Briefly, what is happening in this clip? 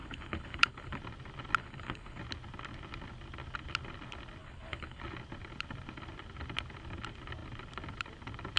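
Steady rain with a low rumble underneath, and irregular sharp ticks of single raindrops striking a hard surface close to the microphone.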